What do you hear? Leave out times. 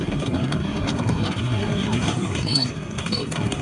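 Wood-chip fuel auger and conveyor running: a steady mechanical clatter and rattle with light regular ticks.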